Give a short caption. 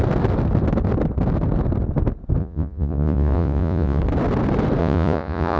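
Loud wind noise on the microphone from the airflow of a paraglider in flight, steady and rushing, dropping briefly a few times.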